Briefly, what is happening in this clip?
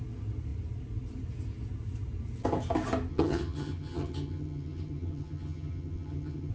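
Steady low hum of room noise.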